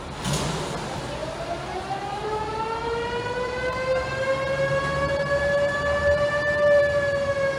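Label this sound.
siren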